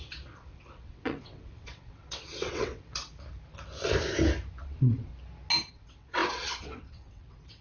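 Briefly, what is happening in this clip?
Metal spoons and chopsticks clinking and scraping against ceramic bowls during a meal, in a series of short bursts.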